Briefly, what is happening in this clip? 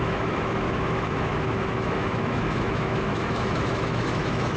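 Steady machine hum and rushing noise with a constant mid-pitched tone.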